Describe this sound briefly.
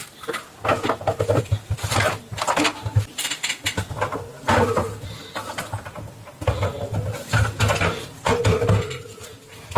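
Plastic housing and wire guard cage of a UV bug zapper being handled and fitted back together: irregular rattles, clicks and knocks of wire against plastic.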